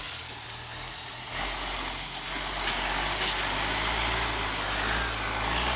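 International Harvester tractor's diesel engine running under load as the tractor drives across soft, muddy ground. The engine gets louder about one and a half seconds in.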